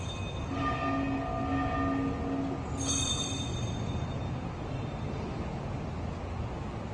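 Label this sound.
bell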